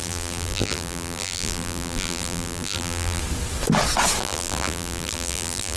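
Gloved hands handling cardboard packaging: scattered light taps and rustles, a sharp knock about three and a half seconds in as a hand presses into the box, followed by a few softer clicks and scrapes as a cable and strap are lifted out.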